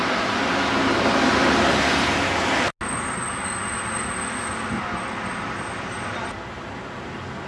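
Steady outdoor street noise with road traffic. It drops out for an instant about two and a half seconds in, then carries on a little quieter with a faint thin high whine.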